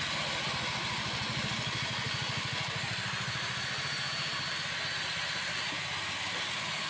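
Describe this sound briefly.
High-speed handheld electric power tool running against wood, a steady high whine.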